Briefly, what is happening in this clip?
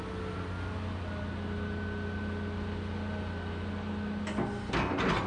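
Cat 330 hydraulic excavator running steadily under work, with a low engine drone and a faint whine that comes and goes.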